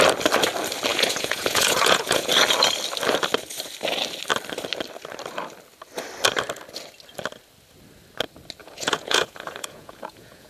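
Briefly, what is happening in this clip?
Crunching and scraping of a player moving over loose gravel, rocks and dry leaves.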